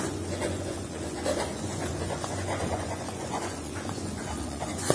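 A pen scratching faintly on paper as words are written by hand, in short strokes.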